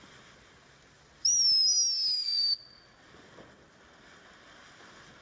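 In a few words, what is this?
firework fountain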